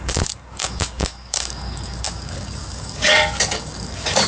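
Sharp electrical arcing snaps as a steel strip makes and breaks contact on the electrodes of a homemade high-current transformer, an arc-welder transformer rewound with railway cable. About six separate cracks come in the first two and a half seconds, then two short crackling bursts near the end.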